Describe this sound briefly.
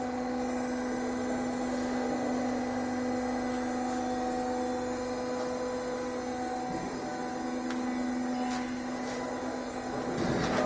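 Concrete block vibropress running: a steady machine hum under clattering and rattling from the press and its pallets.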